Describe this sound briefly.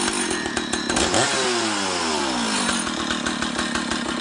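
Stihl 056 Magnum II two-stroke chainsaw giving a few short bursts.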